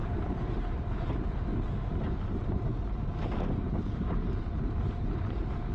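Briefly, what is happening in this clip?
Steady wind rush on a bike-mounted camera's microphone from riding at speed, with a faint steady whine underneath.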